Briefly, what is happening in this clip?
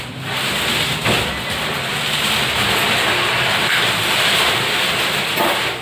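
Large cardboard refrigerator carton being slid up and off a fridge, cardboard scraping and rustling against the plastic wrap.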